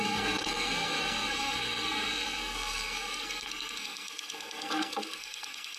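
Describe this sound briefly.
Small moped engine running just ahead, dying away as it slows to a stop, with a few sharp knocks from the ride.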